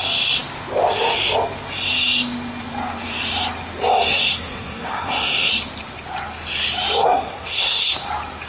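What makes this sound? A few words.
barn owl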